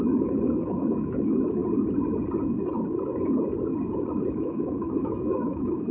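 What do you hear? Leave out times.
Riding noise on a moving motorbike.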